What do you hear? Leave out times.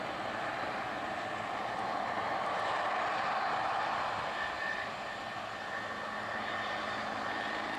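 Boeing 737-400's CFM56-3 turbofan engines running at taxi power.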